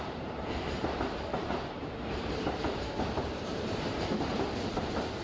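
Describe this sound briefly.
JR West commuter electric train running into the platform and slowing as its cars pass, a steady rolling rumble of wheels on rail.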